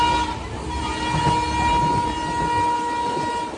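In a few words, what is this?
train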